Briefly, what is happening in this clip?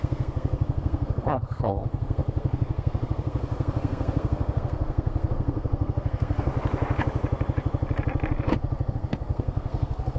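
Motorcycle engine idling steadily, a fast even pulse with no revving.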